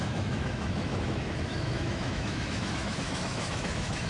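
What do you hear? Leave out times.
Double-stack intermodal freight train rolling past, a steady, even noise of steel wheels running on the rails, with faint wheel squeal at times.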